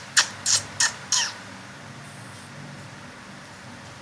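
A bird's short squawks, five in quick succession in the first second and a half, some falling in pitch, followed by a faint steady low hum.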